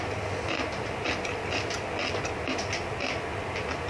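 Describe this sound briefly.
A person chewing crisp food close to the microphone: soft, irregular crunches and clicks, quiet overall.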